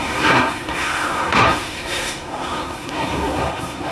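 Pencil scraping along a folded sheet of paper on a wooden table, with paper rustling and one short, sharp knock about one and a half seconds in.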